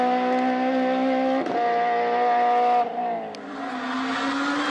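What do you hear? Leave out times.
Hill-climb race car engine at full throttle, its pitch climbing and dropping back at each gear change as it accelerates uphill.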